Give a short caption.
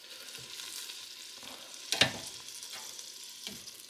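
Bacon-wrapped steak sizzling in a pulled-out air fryer basket.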